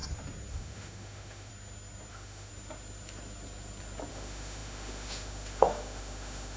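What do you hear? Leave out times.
Footsteps and handling noises on a studio stage floor.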